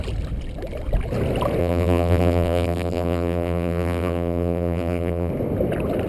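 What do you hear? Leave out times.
Kayak being paddled: paddle blades dipping and splashing, water washing against the hull.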